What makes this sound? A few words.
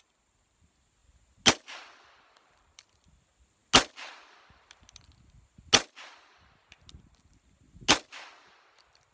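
pistol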